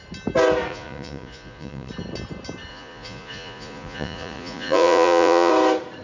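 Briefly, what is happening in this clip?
Amtrak Acela Express train horn sounding a series of blasts.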